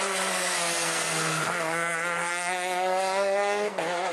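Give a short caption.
Rally cars driven hard through bends one after another, engines revving up and falling back again and again as they accelerate, lift and shift gear.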